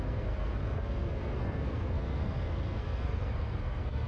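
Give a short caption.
Honda Africa Twin motorcycle engine running steadily at cruising pace on a dirt track, with heavy wind buffeting on the microphone.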